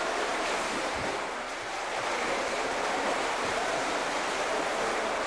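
Swimmers splashing down the lanes of an indoor pool just after the start of a race: a steady wash of water noise.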